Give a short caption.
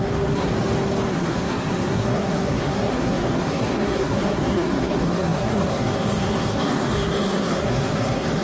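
A 1996 Heidelberg Speedmaster SM102 eight-colour sheetfed offset press running: a steady, dense mechanical rush.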